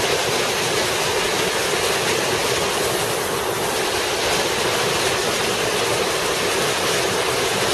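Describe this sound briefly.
Waterfall pouring into a rocky river pool: a steady, even rush of water.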